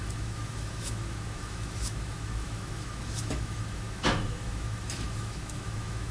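A steady low room hum with a handful of small taps and clicks as a paintbrush and hands work over a paper collage on a tabletop. The loudest knock comes about four seconds in.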